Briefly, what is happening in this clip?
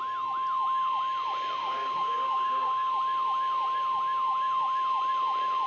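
NOAA Weather Radio 1050 Hz warning alarm tone, held steady, sent out for the required weekly test.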